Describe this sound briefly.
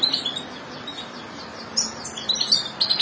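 European goldfinches twittering in short bursts of high chirps that come and go throughout.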